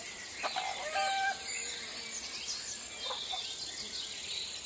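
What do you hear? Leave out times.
Insects chirring in a steady high-pitched drone, with scattered short bird and animal calls now and then.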